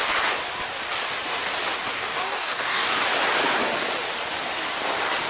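Skis sliding over packed snow: a steady scraping hiss that swells a couple of times.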